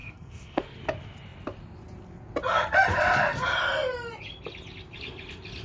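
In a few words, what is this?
rooster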